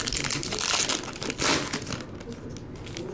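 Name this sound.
card pack wrapper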